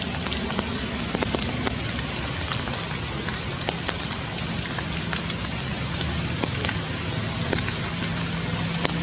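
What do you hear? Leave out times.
Rain falling steadily on forest leaves and branches, a dense pattering of many small drop hits.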